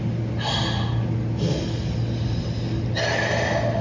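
A girl breathing out audibly a few times, each breath lasting about a second, the loudest starting near the end.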